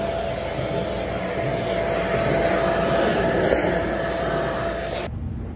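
Deerma cordless stick vacuum running: a steady motor whine over a rush of air, which cuts off suddenly near the end.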